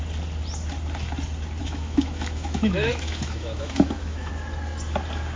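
Outdoor ambience: a steady low hum with a short, high, rising chirp repeating about once a second. A brief voice-like call comes in the middle, and there are two sharp knocks.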